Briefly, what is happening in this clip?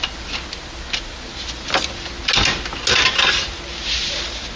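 Screwdriver and hand-handling noises at a hot tub circulation pump: scattered clicks, knocks and rattles of plastic and metal as the bonding strip is removed and the pump is unscrewed from its base.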